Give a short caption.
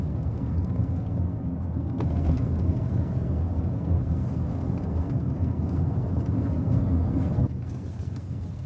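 Car cabin road noise.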